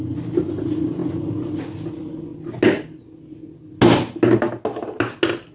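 Hammer tapping a screwdriver against an electric fan motor's end-bell casting, staking the new sleeve bushing so it cannot slip out. One sharp strike about three seconds in, a louder one a second later, then a quick run of lighter taps. A steady low hum runs under the first half.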